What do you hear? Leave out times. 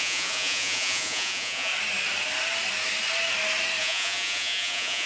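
Dyson Big Ball Animal cylinder vacuum cleaner running steadily, a loud rushing whine with a tone that wavers slightly in pitch, as its small attachment is worked over fabric sofa cushions.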